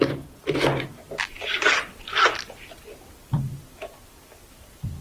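Metal detector shaft and control-box parts being handled and fitted together: a run of crunchy plastic scrapes and clicks in the first two and a half seconds, then a few softer knocks.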